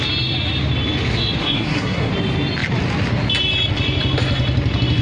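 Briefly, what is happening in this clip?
Busy street ambience: a steady rumble of road traffic with several short vehicle horn toots and voices in the background.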